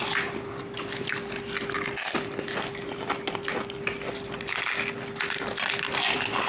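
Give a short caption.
Several people biting and chewing crisp, hollow pani puri (golgappa) shells: quick, irregular crunches and crackles throughout. A faint steady hum sits underneath.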